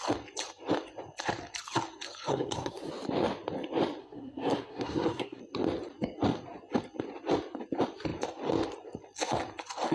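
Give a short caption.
Shaved ice crunched between the teeth.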